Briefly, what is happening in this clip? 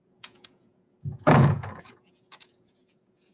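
Leaves and sticky contact paper handled on a tabletop during a craft.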